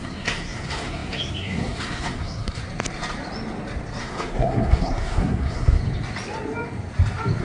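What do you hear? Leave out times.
Birds calling: a run of short, evenly repeated high chirps with harsher, crow-like calls among them.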